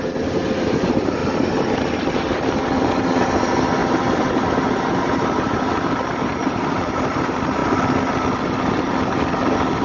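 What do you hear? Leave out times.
Yamaha 70 hp outboard motor running steadily at cruising speed under way, a constant engine hum over the rush of wind and water.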